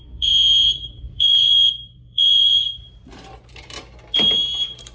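Wheelock MIZ mini-horn sounding a fire alarm on backup battery power. It gives high-pitched beeps about a second apart, three in a row, then after a pause with a short rattle, one more beep.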